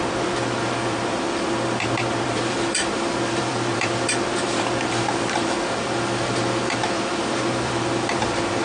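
Computer mouse buttons clicking: about a dozen short, sharp clicks, several in quick pairs like double-clicks, over a steady background hum.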